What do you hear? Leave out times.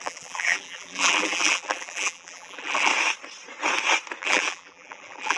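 Crushed ice coated in matcha powder being bitten and chewed close to a clip-on microphone.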